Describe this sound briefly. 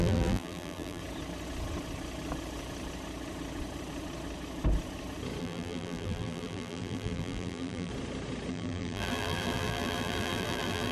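A Ford Endeavour's 3.2-litre five-cylinder turbodiesel running steadily at low revs as the SUV crawls over a dirt mound.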